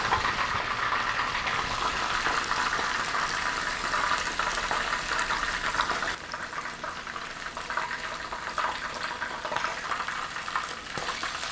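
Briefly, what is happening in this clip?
Chicken karaage deep-frying in oil at about 190°C, the final high-heat frying that crisps the coating: a dense, steady sizzle and crackle.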